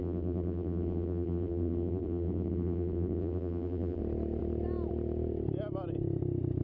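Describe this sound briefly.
Kawasaki KLX110's small four-stroke single-cylinder engine running under way, its pitch rising and falling with the throttle.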